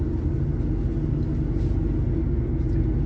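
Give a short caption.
Heavy truck's diesel engine running at low speed, heard from inside the cab: a steady low rumble, with a few short knocks and rattles as the truck rolls over potholes.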